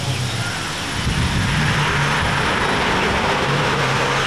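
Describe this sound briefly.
Bald-faced hornets buzzing around their paper nest: a low wing hum that comes and goes.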